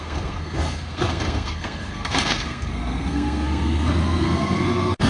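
Scorpion garbage truck working a wheelie bin at the curb: a few clanking knocks over the low hum of its engine, then the engine revs up with a steadily rising pitch. The sound cuts off abruptly near the end.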